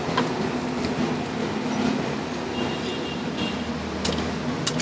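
Steady rumble of street traffic, with a few sharp knocks, most of them near the end.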